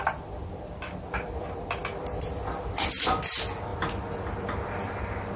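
Light clicks of soldering tools being handled at a circuit board, with a louder cluster of sharp plastic clacks a little past halfway as a spring-loaded desoldering pump is picked up and readied.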